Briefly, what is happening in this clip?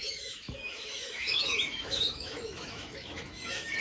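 Aviary parrots chirping and chattering: many short, high calls scattered throughout, some with quick little up-and-down glides.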